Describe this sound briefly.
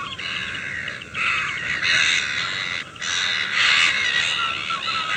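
A flock of gulls calling.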